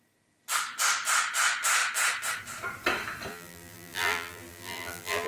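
Hammer striking a punch against the old inner knuckle seal of a Dana 60 front axle to knock it out: a quick run of about seven sharp metal strikes, roughly four a second, starting about a second in. A few separate metal knocks and scrapes follow.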